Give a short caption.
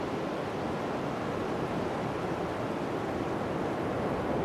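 Atlantic Ocean surf: waves breaking and washing onto the beach in a steady rushing, swelling gently as the bigger waves come in.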